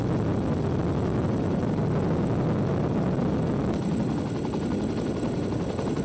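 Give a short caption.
CH-47 Chinook twin-engine tandem-rotor heavy-lift helicopter in flight, a loud, steady deep rotor and engine noise.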